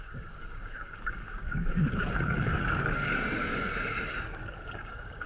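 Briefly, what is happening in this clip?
Scuba regulator breathing heard underwater.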